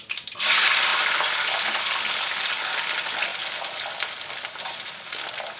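Peeled garlic cloves tipped into hot oil in a nonstick wok: a sudden loud sizzle just under half a second in, settling into a steady frying hiss that slowly eases.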